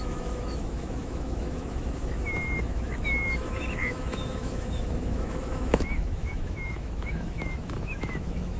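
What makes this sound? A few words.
insect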